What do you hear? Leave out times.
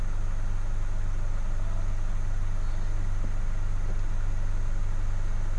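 Hino truck's diesel engine idling steadily, heard from inside the cab.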